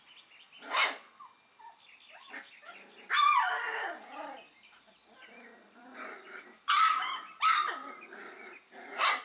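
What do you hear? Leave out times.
A litter of young puppies yapping and barking in high-pitched voices as they play-fight.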